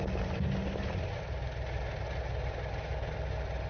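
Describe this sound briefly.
A heavy off-road vehicle's engine running steadily under load while pulling on a tow rope.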